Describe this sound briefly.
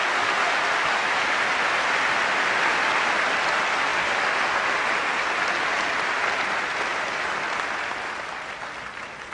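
Large audience applauding steadily in a hall.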